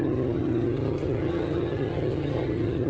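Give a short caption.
Dirt bike engine revving hard under load, its speed rising and falling unevenly as the bike is ridden up a steep, rocky slope.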